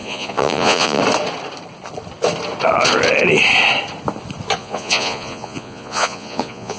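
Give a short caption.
Tyvek sail fabric crackling and rustling as the wind works it, with scattered clicks from handling and footsteps.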